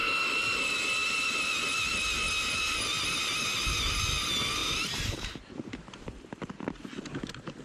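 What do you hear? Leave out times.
StrikeMaster Lithium 40V battery-powered ice auger drilling a test hole through lake ice more than 8 inches thick.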